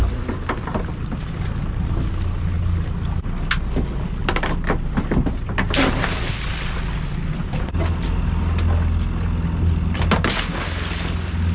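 Small boat's outboard engine running steadily at low revs, with knocks of gear on the boat and two splashy rushes as baited lobster pots are thrown over the side into the sea, about five and a half and ten seconds in.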